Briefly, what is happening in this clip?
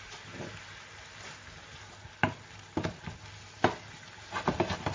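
Onion, parsnip and mushrooms sizzling steadily in a frying pan, with a wooden spatula knocking and scraping against the pan as they are stirred.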